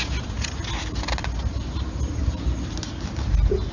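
Pages of a thick paper catalogue being turned by hand: a crisp rustle and crackle of paper in the first second and a half, then a soft low bump about three and a half seconds in.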